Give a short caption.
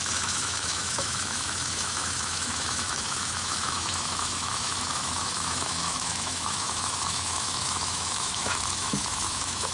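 Marbled Sendai beef (wagyu) steak sizzling in oil on an electric hot plate alongside garlic cloves.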